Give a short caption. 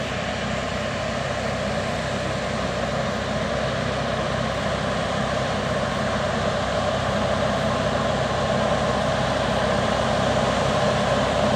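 Tractor-mounted Genesini Grecale multi-row mist sprayer at work: a steady tractor engine note with the rush of the sprayer's air fan, slowly getting louder as it comes closer.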